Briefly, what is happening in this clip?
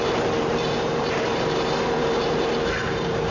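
DoAll C-170 horizontal bandsaw, a 5 HP three-phase machine with hydraulics, running with a steady mechanical hum and a constant mid-pitched tone.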